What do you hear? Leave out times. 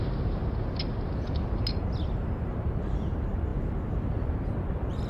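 Battery-powered press tool crimping copper press-fit fittings.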